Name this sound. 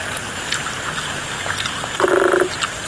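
insects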